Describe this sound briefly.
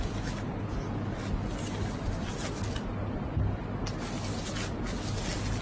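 Thin cassava-starch biodegradable carrier bag crinkling and rustling as it is handled, in a run of short crackles.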